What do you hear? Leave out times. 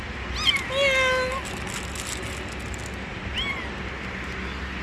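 A young kitten mewing several times, in short, high-pitched cries that rise and fall.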